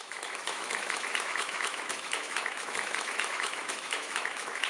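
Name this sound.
applause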